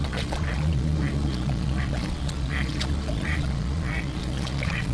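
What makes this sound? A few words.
fish splashing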